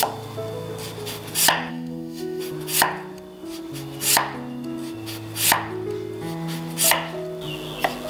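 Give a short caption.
Chef's knife cutting kohlrabi on a wooden chopping board.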